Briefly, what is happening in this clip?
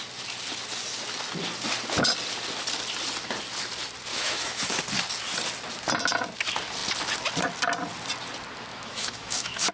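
Kitchen clatter: dishes, containers and utensils clinking and knocking now and then over a steady background hiss.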